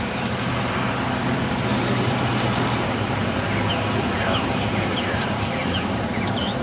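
Steady low rumble of road traffic, with small birds chirping faintly now and then, more often in the second half.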